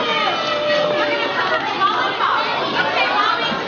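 Chatter of several people talking at once, with high-pitched children's voices among them.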